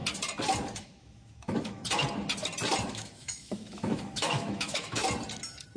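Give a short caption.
Hot nut-forging press at work: rapid metallic clanks and clinks in clusters of several strikes, with brief lulls between clusters.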